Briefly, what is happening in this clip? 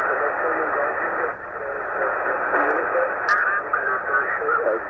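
Tecsun PL-990x shortwave receiver in lower sideband mode being tuned by hand across the 40-meter amateur band: steady band hiss through the narrow sideband filter, with off-frequency single-sideband voices warbling in and out, too garbled to make out words.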